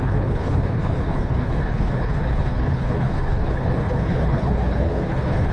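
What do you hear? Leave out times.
Aircraft engines and cockpit noise during a roll along a runway.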